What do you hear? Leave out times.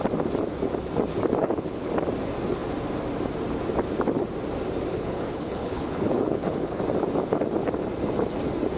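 Wind buffeting the microphone on the open deck of a car ferry under way, over a steady rush of the ship's wash. Short gusts break through again and again.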